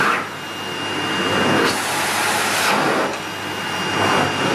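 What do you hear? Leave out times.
Henry canister vacuum cleaner running, a steady rush of air over its motor's whine.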